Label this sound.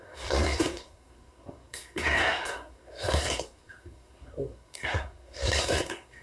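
slurping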